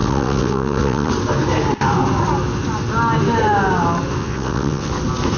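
A horse's hoofbeats on the soft dirt footing of an indoor arena as it goes past under a rider, with a voice talking in the middle.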